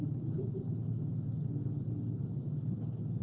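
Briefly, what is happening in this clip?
Steady low rumbling background noise with no speech.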